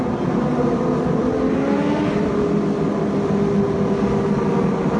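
Motorcycle engine running at steady revs, its pitch drifting slightly up and down over a rumbling exhaust noise.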